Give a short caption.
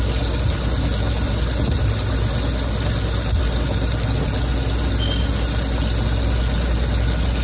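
Chicken deep-frying in a skillet of hot oil: a steady sizzle, with a few sharp clicks and knocks now and then.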